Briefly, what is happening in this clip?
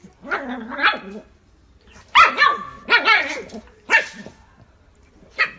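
Black pug puppy barking, a string of about ten short barks with gaps between them, some in quick pairs, as it tugs at a torn strip of wallpaper.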